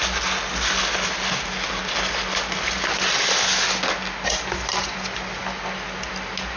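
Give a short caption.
Handling noise as battery charger leads and clamps are set on and connected to a small sealed lead-acid battery.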